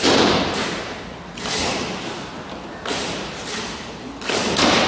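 Slackline webbing thumping under a rider's repeated bounces, each hit followed by a fading swish, about every one and a half seconds.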